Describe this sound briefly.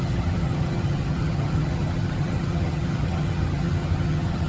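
A steady low mechanical hum from a running machine.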